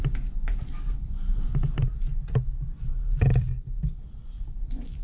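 Butchering a hanging deer with a fillet knife: close handling and rustling with a steady low rumble, and scattered clicks and knocks, the loudest about three and a half seconds in.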